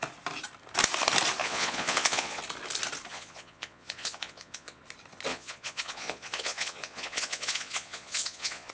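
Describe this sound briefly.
Paper and foil packaging crinkling and rustling under handling.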